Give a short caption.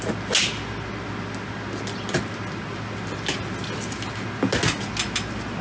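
Large cardboard box being opened by hand: scattered scrapes, taps and knocks of cardboard being handled and cut.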